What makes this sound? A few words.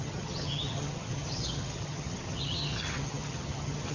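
bird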